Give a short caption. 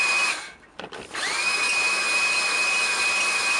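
Power drill spinning a three-arm stone cylinder hone inside the oiled cylinder bore of a BMW M54 engine block, giving a light hone to prepare the wall for new piston rings.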